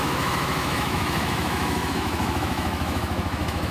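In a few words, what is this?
power tiller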